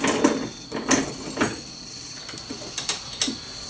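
Dillon RL 550B progressive reloading press being worked by hand while loading .45 ACP: a few sharp metallic clicks and knocks from the handle stroke and the parts of the press, with two more about three seconds in. A faint steady high tone runs underneath.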